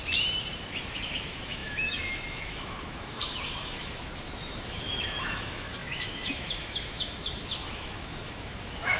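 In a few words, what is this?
songbirds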